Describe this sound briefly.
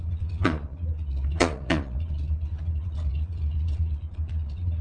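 The tow truck's 1933 Ford flathead (side-valve) V8 idling steadily.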